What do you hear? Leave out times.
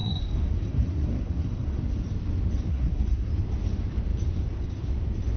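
A long CSX mixed freight train's cars rolling slowly past: a steady low rumble of steel wheels on rail with faint scattered clicks.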